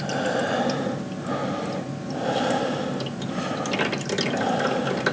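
Thin stream of water poured from a plastic bottle into the shallow plastic water channel of an egg incubator, trickling faintly and unevenly as it fills the reservoir to raise humidity.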